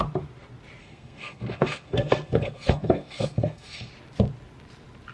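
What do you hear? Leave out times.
Hard plastic knocks and clicks of a personal blender's cup and blade lid being handled and fitted together.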